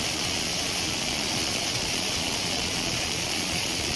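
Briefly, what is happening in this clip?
Whitewater rapids rushing over rocks, high with spring meltwater: a steady, even noise of water.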